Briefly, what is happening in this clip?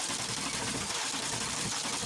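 Worn, high-mileage 1.6 litre turbo diesel engine being cranked on the starter in freezing weather.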